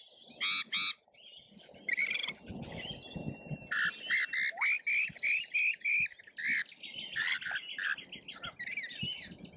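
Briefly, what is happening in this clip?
A group of rainbow lorikeets screeching and chattering, harsh, rapid calls following one another almost without a pause.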